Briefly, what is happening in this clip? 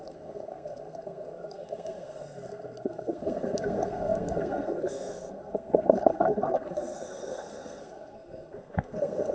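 Scuba diver breathing through a regulator underwater.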